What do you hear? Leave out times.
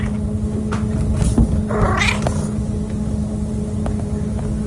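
Domestic cat meowing.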